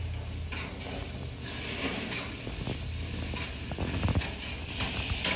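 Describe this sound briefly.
Ground-beef hamburger patties sizzling over open flame on a grill.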